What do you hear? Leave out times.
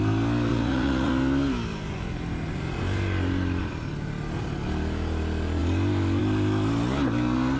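Dirt bike engine revving up and easing off over and over.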